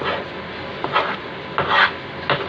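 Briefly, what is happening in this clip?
A wooden spatula stirs a thick, gluey arrowroot-and-cornflour paste in a steel pan, scraping and knocking against the metal in a dozen or so irregular strokes. The paste has thickened and turned translucent while it cooks on the gas flame, the stage at which the falooda sev batter is nearly done.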